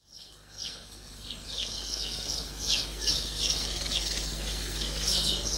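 Birds chirping, short falling chirps repeated about two or three times a second, over a low steady hum; the sound fades in at the very start.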